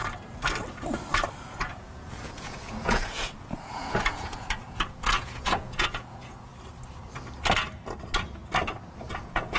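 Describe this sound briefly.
Irregular metallic clinks and knocks of a new wheel hub assembly being worked by hand onto the front axle shaft and into the steering knuckle.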